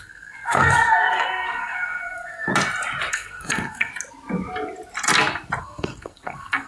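Water poured from a plastic bottle into a plastic bowl, splashing and dripping, with a few sharp clicks and knocks along the way.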